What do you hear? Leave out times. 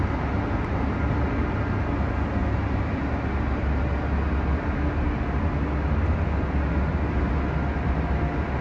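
Steady low rumble in a parking garage as a Tesla electric car, called out by phone app, pulls slowly out of its parking space by itself.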